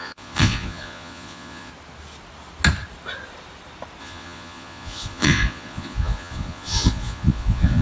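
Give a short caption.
Hand digging with a shovel in stony soil: a handful of sharp strikes of the blade into earth and stones, with stretches of low scraping and dirt being worked loose in between.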